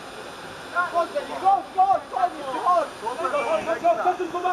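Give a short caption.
Shouted calls from players and coaches on a football pitch over a steady background rush.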